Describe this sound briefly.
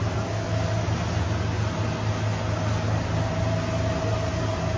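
Motorboat engine running under way, with water rushing along the hull and wind.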